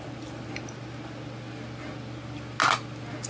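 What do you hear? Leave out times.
Longan being picked and its thin, brittle shell cracked open: a few faint clicks.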